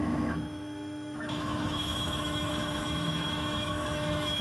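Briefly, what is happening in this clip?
CNC shoe-mold engraving router cutting a shoe-sole pattern into a metal block: a steady spindle tone over the rough rasp of the engraving bit.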